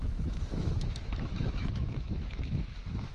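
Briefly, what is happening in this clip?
Wind buffeting a GoPro Hero 2018's microphone as a Scott Scale 950 mountain bike rolls fast along a leaf-strewn dirt trail. Under the wind are the tyres' rumble and frequent knocks and rattles from the bike over bumps.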